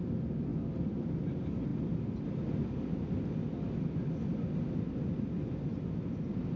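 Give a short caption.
Steady cabin noise of an Airbus A320 climbing after takeoff: an even, deep rumble of engines and airflow heard inside the cabin.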